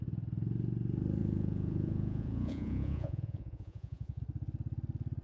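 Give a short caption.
Honda Wave step-through motorcycle's single-cylinder four-stroke engine pulling up a steep, slippery mud track.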